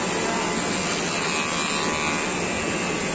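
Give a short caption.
Electric hair clippers buzzing steadily as they cut a small child's hair.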